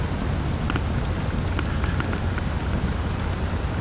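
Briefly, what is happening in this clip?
Wood campfire burning, with faint scattered crackles and pops.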